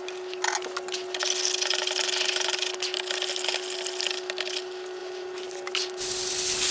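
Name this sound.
compressed air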